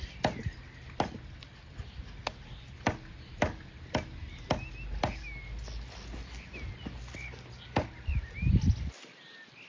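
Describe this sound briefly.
Cleaver chopping through a slab of fat on a wooden stump chopping block: about nine sharp knocks at uneven intervals, with birds chirping faintly.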